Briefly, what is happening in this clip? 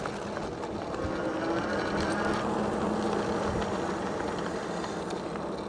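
Electric bike's 750 W brushless hub motor whirring steadily under power as the bike rolls along pavement.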